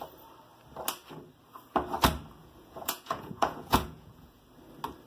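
Lever handle of a freshly repaired mortise door lock being pressed and let go several times, the latch bolt snapping in and out with a series of sharp metallic clicks. The repaired latch is working freely, no longer sticking.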